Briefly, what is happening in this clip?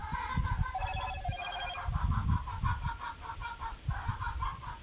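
Domestic chickens clucking in fast runs of short repeated calls.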